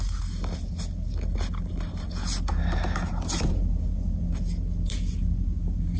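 Handling noise from a hand-held phone camera: faint rustling and scraping, a soft thump about three seconds in and a sharp click about four and a half seconds in, over a steady low room hum.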